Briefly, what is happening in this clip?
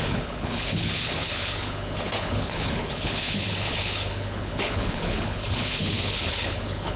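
Vertical form-fill-seal pouch packing machine running through its cycle.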